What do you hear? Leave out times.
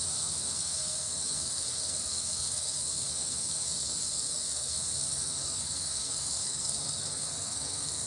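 Steady high-pitched drone of insects, unbroken throughout.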